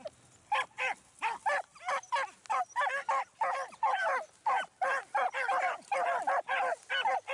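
Beagles baying while running a rabbit's scent trail. Short, rapid barking calls come several a second and overlap, after a brief lull just after the start.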